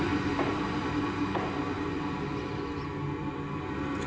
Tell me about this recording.
Dvoučinný parní stroj firmy Ringhoffer Praha - Smíchov zakoupila na Světové výstavě v Paříži v roce 1905 Pražská železářská společnost. Na šachtě Mayrau ve Vinařicích u Kladna byl instalován a v provozu až do roku 1994. Je poháněn elektromotorem. Zvuk byl nahrán u venkovní zdi u železné roury, která odváděla stlačený vzduch z pístů. Do dýchání stroje zní letadlo a ptačí zpěv.